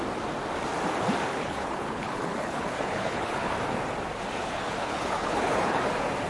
Frontignan, France - The beach of Frontignan
Sounds of the waves on the Frontignan beach. Recording made walking through the beach during 500 meters.
4 May 2016